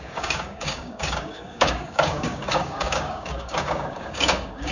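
A knife cutting and scraping through roast pork shoulder on a wire rack: a string of short, irregular clicks and scrapes, about two a second.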